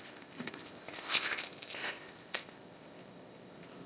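Footsteps and handling noise: a few sharp clicks, then a rustling, crunching scuff about a second in, and one more click.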